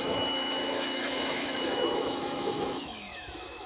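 Electric pressure washer running, its motor and pump whining steadily while the water jet sprays onto a greasy vehicle frame. About three seconds in the trigger is released and the motor winds down with a falling whine.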